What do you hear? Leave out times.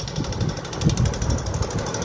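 Jackhammer breaking up concrete.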